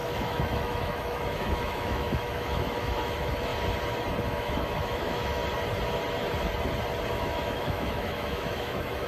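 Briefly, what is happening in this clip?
Steady mechanical rumble with a constant hum running through it, unbroken throughout.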